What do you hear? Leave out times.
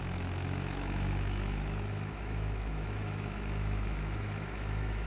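Tractor-powered wheat thresher running steadily: the tractor's diesel engine drives the threshing drum and blower, making a continuous loud, low machine drone that swells and dips slightly as straw is fed in.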